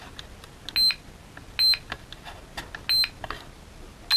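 HobbyKing ECO6 balance charger beeping at its button presses: five short, high beeps, irregularly spaced about a second apart, as the settings are stepped through.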